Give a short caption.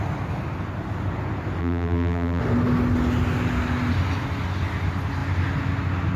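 Steady road traffic noise with a low engine hum that shifts pitch a few times.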